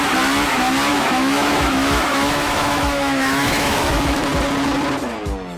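A car engine held at high revs in a burnout, its rear tyres spinning with a loud screeching hiss. About five seconds in, the revs drop away and the tyre noise fades.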